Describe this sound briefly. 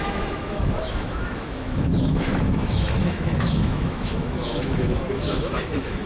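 Low rumble of wind and wheels rolling slowly over paving stones.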